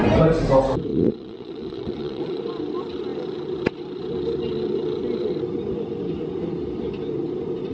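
Steady low rumble of a B&M wing roller coaster (X-Flight) as its train crests the top of the lift hill. There is a single sharp click about four seconds in.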